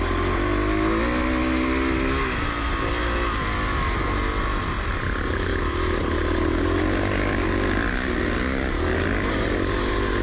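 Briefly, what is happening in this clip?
Enduro dirt bike engine running under load, its revs rising and falling over and over as the rider works the throttle and gears on a rough dirt track, over a constant heavy low rumble.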